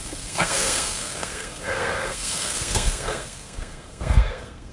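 Rustling with a few irregular dull thumps, typical of small square hay bales being lifted and dropped onto a stack.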